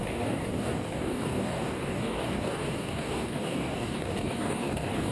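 Juno SSE race car at speed, heard from its open cockpit: its Honda Type R engine running under load beneath heavy wind rush on the onboard microphone, loud and steady.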